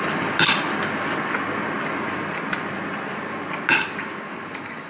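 Tableware clinking at a meal: a sharp click of dishes or cutlery about half a second in, another near four seconds and a few fainter taps, over low room noise that slowly fades out.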